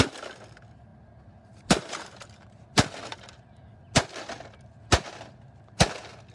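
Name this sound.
bat hitting TV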